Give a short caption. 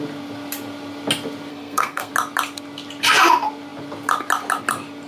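A baby splashing in a plastic baby bathtub, slapping the water and knocking a wooden spoon against the tub and plastic cups in a run of short splashes and knocks.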